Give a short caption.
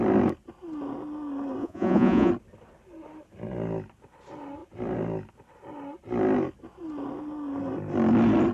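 Rhinoceros calls repeated over and over.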